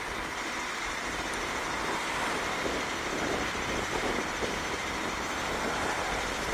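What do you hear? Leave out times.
Wind rushing over the microphone and road noise while riding a Bluetran Lightning electric scooter near its top speed.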